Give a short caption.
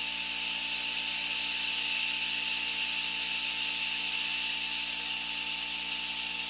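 Grizzly G0704 CNC mill's 1/4-inch four-flute solid carbide end mill cutting cold-finished steel at about 2150 RPM, heard as a steady hiss of cutting and mist coolant.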